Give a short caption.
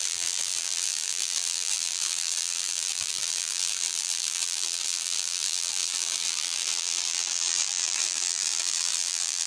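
Small waterfall splashing down a stacked stone wall into a shallow pool.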